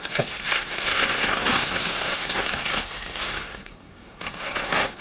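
Tissue paper crinkling and rustling as a small item is unwrapped by hand, with a brief quiet lull near the end before more rustling.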